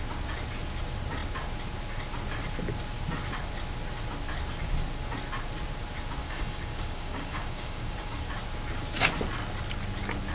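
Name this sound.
tool handling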